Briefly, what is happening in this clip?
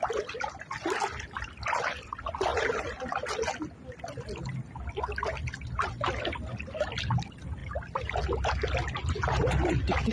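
River water splashing and sloshing as people wade through it, in irregular splashes.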